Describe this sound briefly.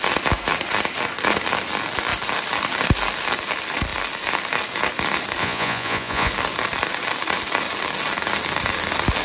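Flux-cored (gasless) wire welding arc from a Weldinger MEW 180 miniSYN inverter welder, run at a lowered voltage setting for less penetration, laying a bead on steel with a steady crackle.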